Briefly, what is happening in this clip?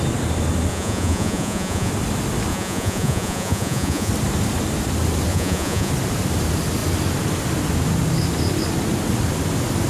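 Steady outdoor background noise.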